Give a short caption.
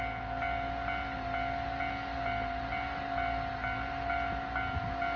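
Railway level-crossing warning bell starting suddenly and ringing on in a fast, even rhythm, the signal that a train is approaching.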